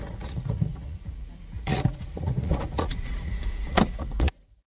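Low steady rumble of a car running, heard inside the cabin through a dashcam, with a few sharp clicks and knocks, the loudest about two and four seconds in. The sound cuts off abruptly shortly before the end.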